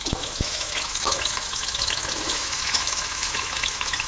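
Sliced onions sizzling steadily in hot oil and ghee, with a few light knocks of stirring in the first second and a half; the sizzle cuts off suddenly near the end.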